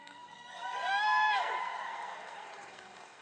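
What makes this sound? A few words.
human voice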